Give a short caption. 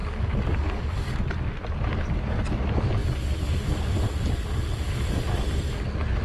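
Wind buffeting the microphone of a camera riding along on a moving mountain bike: a loud, steady low rumble of rushing air.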